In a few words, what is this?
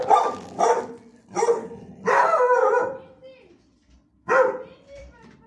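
dog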